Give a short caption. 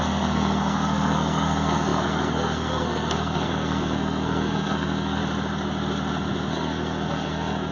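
Riverboat diesel engine running steadily.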